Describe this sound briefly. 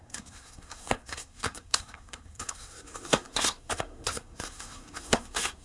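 Oracle cards being shuffled by hand: a continuous, irregular run of soft card clicks and riffles.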